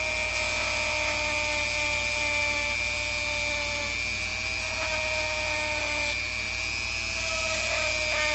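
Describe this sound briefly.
Small power grinding tool running steadily as it grinds away a blob of solder on the side of a soldered typewriter type slug; its whine sags and recovers several times as it bites into the metal.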